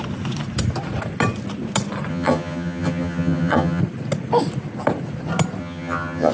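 Sharp, short clicks or knocks at irregular intervals, five clearly louder than the rest, over a low background rumble.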